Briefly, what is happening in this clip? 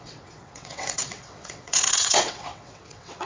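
A Hot Wheels blister pack, card and plastic, crinkling and clicking as it is picked open by hand.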